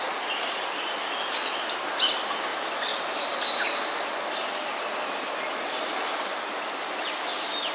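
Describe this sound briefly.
Insects calling steadily in several high, unbroken tones over a broad background hum.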